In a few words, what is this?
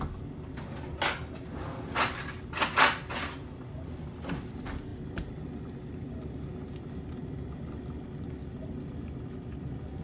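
spoon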